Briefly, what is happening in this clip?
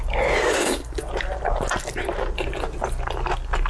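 Close-miked eating of braised meat in sauce.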